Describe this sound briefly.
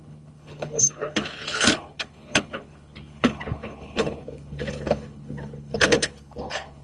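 A UCO Flatpack portable grill and fire pit being unfolded and set up: an irregular string of metal clicks, clanks and short scrapes as its stainless-steel panels are handled.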